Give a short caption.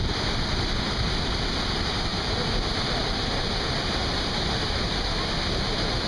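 Devil's Throat waterfall at Iguazu Falls: a steady, dense rush of a massive volume of falling water.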